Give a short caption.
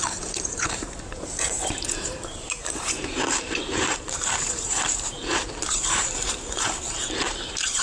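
Freezer frost being bitten and chewed up close: a dense, uneven run of crisp crunches.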